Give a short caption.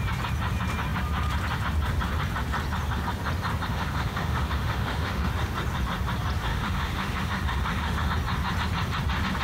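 Narrow-gauge steam locomotive working towards the listener, its exhaust beating in a quick, even chuff that grows gradually louder as it approaches.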